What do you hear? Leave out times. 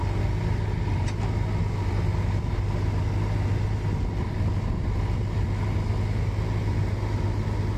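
JCB 3DX backhoe loader's diesel engine running at a steady speed with a deep, even drone.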